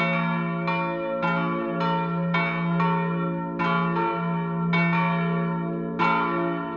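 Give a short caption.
Three swinging bronze church bells cast in 1988 by the Felczyński foundry of Przemyśl, tuned to f′, b′ and d″ and weighing about 850, 450 and 250 kg, ringing together in a full peal.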